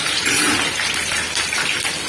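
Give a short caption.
Eggplant slices frying in hot oil in a pan: a dense crackling sizzle with many small spitting pops, easing off gradually. A few sharper clicks stand out.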